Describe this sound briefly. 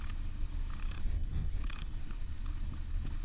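Courtship purr of a male wolf spider (Gladicosa gulosa).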